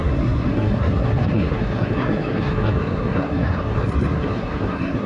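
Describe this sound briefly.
Firefighting helicopter flying overhead with a water bucket slung beneath it: a steady rotor and engine sound.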